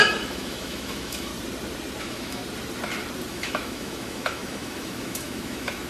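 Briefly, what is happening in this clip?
Rubber spatula scraping thick cake batter out of a glass mixing bowl.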